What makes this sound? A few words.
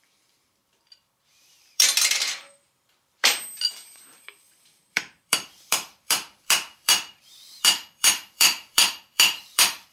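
hammer on anvil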